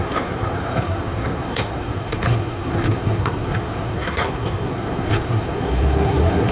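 Baked cookies being set down one at a time on a wooden board and onto each other: light, scattered clicks and taps, the sharpest about one and a half seconds in.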